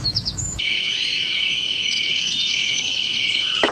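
Insects chirping in a steady high chorus, coming in suddenly about a second in and cut off sharply just before the end, with a few short bird chirps before it.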